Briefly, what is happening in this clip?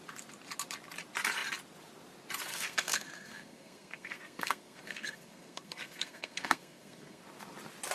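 Thin plastic drink-bottle pinwheel crinkling and rustling as it is handled, with scattered light clicks and taps as a thin rod is worked through its cap.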